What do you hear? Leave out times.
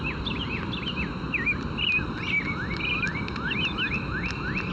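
Woodland birdsong over a steady low background hiss.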